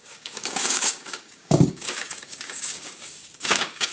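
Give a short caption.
Paper mailing envelope rustling and crinkling as a cardboard-wrapped comic is pulled out and handled.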